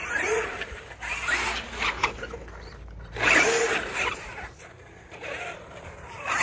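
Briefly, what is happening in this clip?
Traxxas X-Maxx 8S brushless electric RC monster truck driving on concrete, its motor whine rising and falling in repeated bursts of throttle, with tyre noise.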